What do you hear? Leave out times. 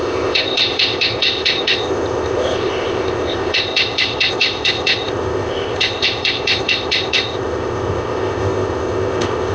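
Lizard chirping.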